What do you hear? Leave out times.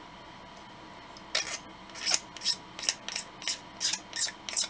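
Hobby knife blade edge scraped along a plastic model-kit part to smooth it off, in short scraping strokes.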